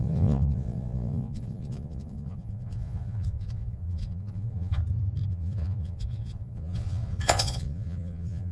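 Small clicks, taps and scrapes of carburetor parts being handled and fitted together by hand, with one sharp clack about seven seconds in. A steady low hum runs underneath.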